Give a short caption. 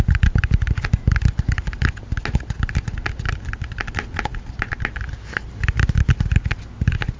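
Rapid tapping on plastic.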